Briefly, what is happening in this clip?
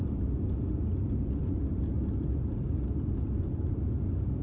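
Cabin sound of a Boeing 787-9 on its takeoff roll.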